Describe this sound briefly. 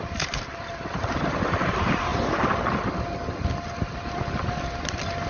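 Wind buffeting a handlebar-mounted phone's microphone with road rumble from a bicycle rolling over pavement, broken by a few sharp clicks as the bike goes over bumps.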